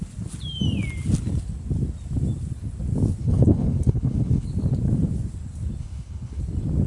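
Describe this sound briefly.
Water buffalo grazing in dry grass.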